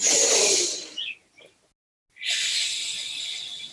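A man's deep, audible breathing during a breathing exercise: a breath drawn in through the nose just after the start, fading over about a second, then a quieter, steadier slow breath out from about two and a half seconds in, lasting over a second.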